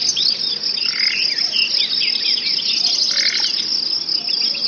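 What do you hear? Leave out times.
Songbirds singing in short, varied trilled and whistled phrases over a continuous high-pitched insect trill.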